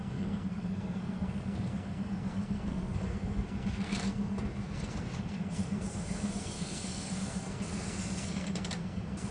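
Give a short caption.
Steel wheels of a railway passenger carriage rolling slowly over the rails of a wooden trestle bridge, a steady low drone with squeaking from the wheels on the rail. Stretches of hiss come and go over it.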